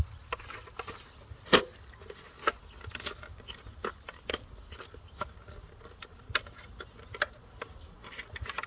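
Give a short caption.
Scattered plastic clicks and rattles from a Parkside forestry safety helmet being handled: its ear-defender arms and visor bracket being moved and snapped into position.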